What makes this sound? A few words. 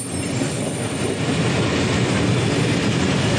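freight train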